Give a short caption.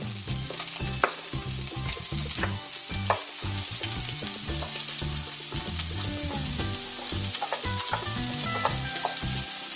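Diced red onion sizzling in hot rendered pork fat with browned pork pieces in a pan, stirred with a wooden spatula: a steady frying hiss with occasional scrapes and clicks.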